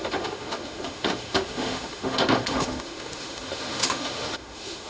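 Plastic spoon stirring and scraping rice in an aluminium-foil tray on a charcoal grill: irregular scrapes, clicks and foil crinkles over a steady crackling sizzle.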